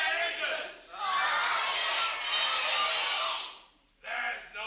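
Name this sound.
crowd shouting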